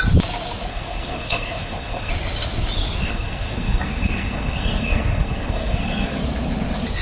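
A few quick clinks and taps of a metal spoon against a steel frying pan and china plate as fried eggplant slices are lifted out, with one more light tap a little later. After that, only faint outdoor background.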